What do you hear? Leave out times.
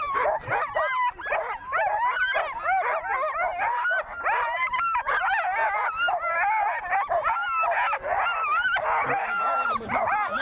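A chorus of many sled dogs barking, yipping and howling together, the calls overlapping without a break.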